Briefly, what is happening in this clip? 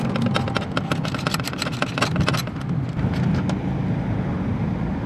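Hand ratchet clicking in quick runs of light clicks as a bolt is driven in at the lower edge of a car fender.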